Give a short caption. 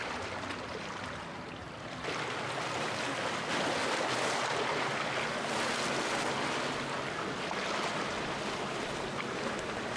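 Boat engines running over rushing, splashing inlet water and waves, with wind on the microphone.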